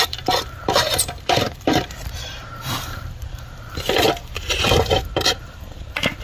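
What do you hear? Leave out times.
A stick scraping and knocking embers and ash off the metal lid of a cast-iron pot set in an open wood fire.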